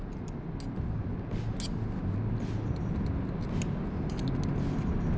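Scattered light metallic clicks and clinks as the circle-cutting guide on an oxy-acetylene cutting torch is handled and adjusted, over a steady background noise with a low hum.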